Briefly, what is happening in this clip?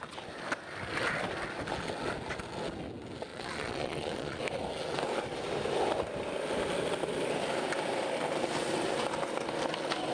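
Skateboard wheels rolling on smooth concrete, a steady rolling rumble.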